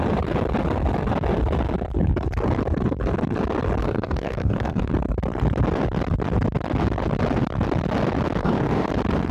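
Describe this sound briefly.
Motorcycle running at road speed on a gravel road, mixed with heavy wind noise on the microphone and tyre rumble; a loud, steady roar throughout.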